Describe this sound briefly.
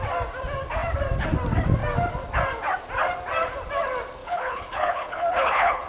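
A pack of beagles in full cry, many dogs baying at once and without a break while running a rabbit.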